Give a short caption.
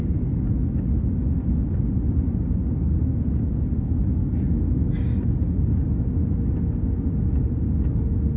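Steady low rumble of cabin noise inside a jet airliner on final approach with flaps extended, from the engines and the airflow over the wing, with a steady hum tone running through it.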